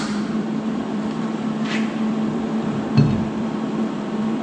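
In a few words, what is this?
MIG welder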